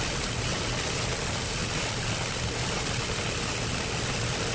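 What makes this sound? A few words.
disc sander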